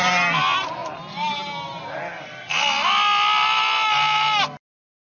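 Lamb bleating several times; the last bleat is long, steady and the loudest, and it cuts off suddenly.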